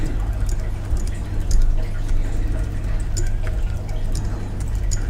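Computer keyboard typing: faint, irregular key clicks, coming more often in the second half, over a low steady hum.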